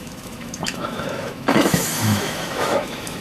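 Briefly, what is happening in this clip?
Scattered crackles and soft squishes of a large, crisp-breaded pork cutlet being picked up by hand and eaten, in short irregular bursts over low room noise.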